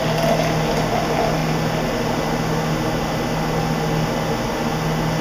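Beer pouring from a 24-ounce can into a glass in a steady stream, foaming up into a white head.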